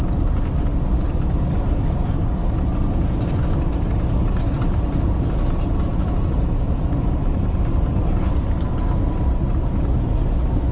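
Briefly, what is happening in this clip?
Airbus A350-1000 touching down and rolling out on the runway, heard from inside the cabin: a loud, steady low rumble of wheels and engines that starts suddenly at touchdown.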